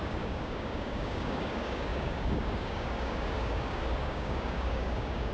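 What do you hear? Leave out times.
A large cruise ship's aft wake churning and rushing in a steady hiss of foaming water. Under it runs a constant low rumble, with wind on the microphone.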